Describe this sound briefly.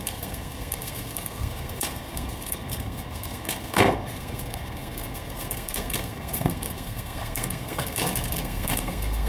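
Latex balloon slowly deflating inside a paper mache shell: scattered crackles and pops as the shrinking rubber shifts against the shell.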